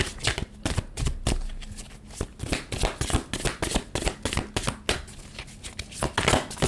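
A deck of tarot cards being shuffled by hand: a fast run of flicks and snaps of card against card, busiest near the end.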